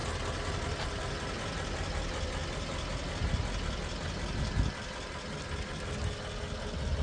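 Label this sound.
truck engine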